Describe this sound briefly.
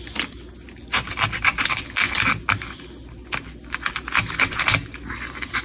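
Kitchen knife scraping and prying through the shell of a cooked lobster tail: an irregular run of small clicks, crackles and scrapes.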